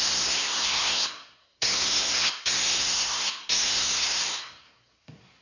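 Compressed-air blow gun on an air hose blowing sanding dust off a wooden cutting board: four long, loud blasts of hissing air with short breaks between, the last fading out about four and a half seconds in, followed by a soft knock.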